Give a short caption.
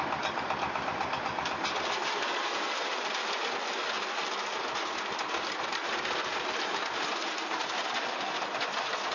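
Concrete mixer running with its drum turning: a steady machine sound with a fast, even pulse.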